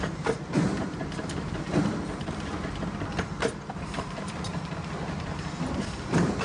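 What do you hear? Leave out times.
Punch press stamping steel hinge plates.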